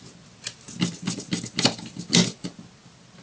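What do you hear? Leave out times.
Small clicks and rustles of hands handling the plastic housing, switch and wiring of an opened angle grinder, irregular and in short clusters, as wires and parts are pushed into place.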